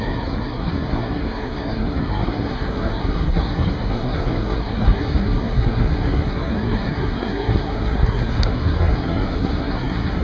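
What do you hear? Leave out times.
Steady rushing wind, with gusts buffeting the microphone in a heavy, uneven rumble.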